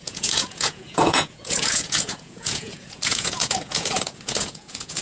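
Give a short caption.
Plastic spice sachet crinkling and crackling in irregular short bursts as it is squeezed and shaken out by hand.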